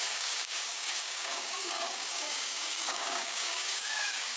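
Onions and broccoli florets sizzling in olive oil in a stainless steel sauté pan, a steady frying hiss, while a spatula stirs them with a few short scrapes against the pan.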